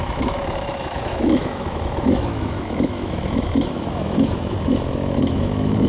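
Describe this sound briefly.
Beta enduro motorcycle's engine running at low revs under light throttle, uneven, with many short blips, heard close from the rider's own bike.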